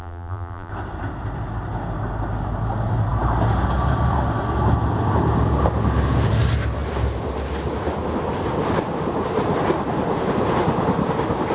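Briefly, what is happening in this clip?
A diesel-hauled express passenger train passing directly below. The locomotive's engine rumble builds and peaks as it goes under, with a high whine rising in pitch.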